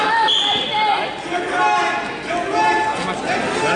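Voices of spectators and coaches in a gym, with one short, high referee's whistle blast about half a second in, signalling the start of a wrestling bout.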